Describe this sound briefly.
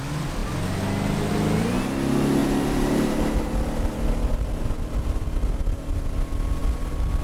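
Boat's 8.2-litre MerCruiser V8 sterndrive engine accelerating.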